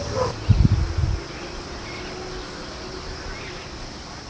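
Steady high-pitched insect drone, with a short cluster of low thumps about a second in.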